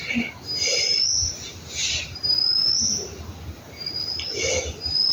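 A bird calling over and over: short high whistles that rise in pitch, about one every second and a half, with fainter chirps between them.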